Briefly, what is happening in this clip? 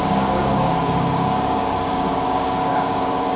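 A steady mechanical hum made of several fixed tones that does not change.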